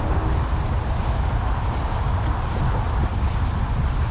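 Wind buffeting the microphone: a steady, loud low rumble that rises and falls unevenly.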